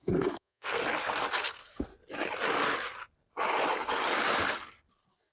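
Crumpled newspaper packing crunching and rustling as it is pulled out of a cardboard box, in three bursts of about a second each, after a short thump at the start.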